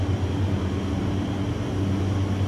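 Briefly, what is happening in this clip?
JR 205 series electric train's steady low electrical hum over a constant rushing noise.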